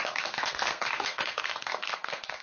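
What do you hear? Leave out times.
Applause.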